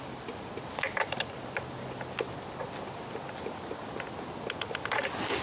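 Paintbrush dabbing on the painting panel: a few small sharp taps about half a second in, two more single ones, and a quick run of them near the end, over near silence.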